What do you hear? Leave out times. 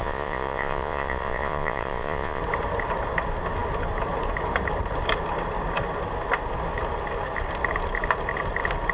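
Riding noise picked up by a handlebar-mounted camera on a moving bicycle: steady wind and tyre rolling noise, with a few sharp knocks from bumps.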